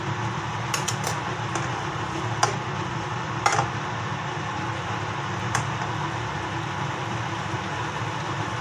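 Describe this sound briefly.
Beef and mushrooms sizzling in a steaming frying pan over a gas flame.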